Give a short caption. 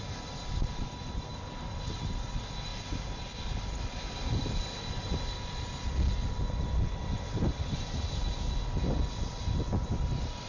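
Bell 206B JetRanger III helicopter running close by: a steady high turbine whine over a heavy low rumble, with rotor downwash gusting across the microphone.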